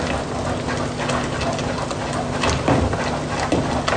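Silicone whisk stirring thick chocolate pudding in a pot: faint soft taps and scrapes, with a couple of sharper clicks about two and a half and three and a half seconds in, over a faint steady low hum.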